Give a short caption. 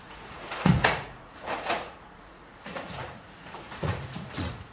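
Bare feet thudding, stamping and sliding on a wooden stage floor, with the cotton karate gi snapping on strikes, as a kata is performed.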